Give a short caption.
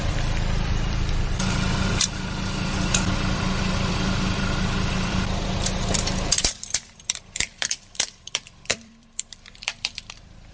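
Chevrolet car creeping over small objects on asphalt: a steady low engine and tyre rumble, broken by runs of sharp cracks and snaps as plastic packaging and plastic toys are crushed under the tyre.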